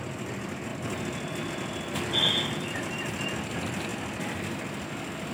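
Steady hum of street traffic. A short, high-pitched beep or chirp about two seconds in is the loudest thing.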